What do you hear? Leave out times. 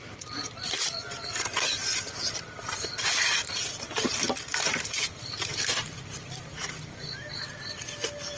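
Chickens clucking.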